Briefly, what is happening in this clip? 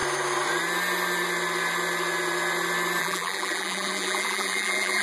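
KitchenAid Artisan stand mixer running with a grinding from its gearbox, the sign of a stripped gear after mixing dough at too high a speed.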